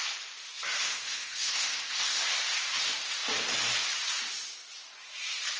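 Thin plastic wrap crinkling and rustling as it is pulled off an oven, in a string of uneven bursts, the loudest about two seconds in.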